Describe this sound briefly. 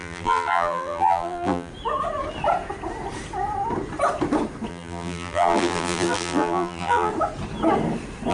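Shih Tzu puppies about 40 days old, play-fighting: short, high yips and squeals in uneven bursts.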